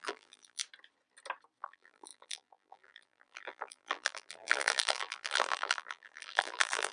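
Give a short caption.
Clear plastic toy packaging crinkling and crackling in the hands as a figure's pieces are worked out of it, in short irregular bursts.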